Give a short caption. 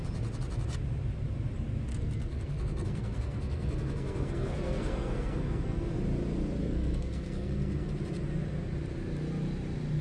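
Steady low rumble under faint scratching of a steel fishhook point being rubbed on sandpaper by hand to sharpen it.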